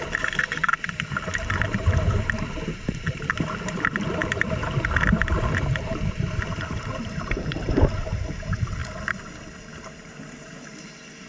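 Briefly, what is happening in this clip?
Underwater sound of gold dredging: a steady wash of water noise with a faint machine hum from the suction dredge.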